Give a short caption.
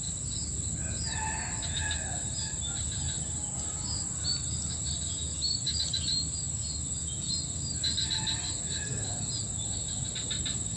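Outdoor ambience of insects droning steadily at a high pitch.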